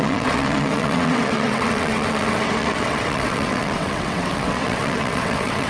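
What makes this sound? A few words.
car engine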